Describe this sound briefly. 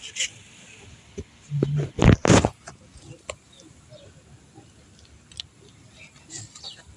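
Light rustling and crackling of fingers pulling small white mushrooms out of crumbly soil and rotting wood.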